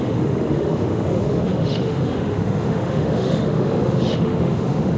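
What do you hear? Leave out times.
Steady low outdoor background rumble.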